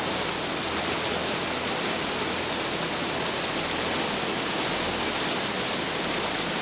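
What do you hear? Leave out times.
Shallow, rocky stream rushing over stones: a steady, unbroken noise of running water.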